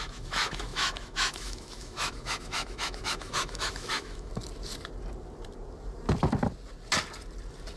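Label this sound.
bee smoker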